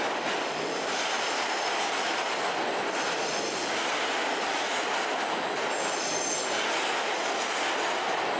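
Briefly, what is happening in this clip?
Westinghouse-Amrail R68 subway train running in through a curving tunnel and into the station, with loud high-pitched steel wheel squeal on the curved track over the rumble and clatter of the wheels on the rails.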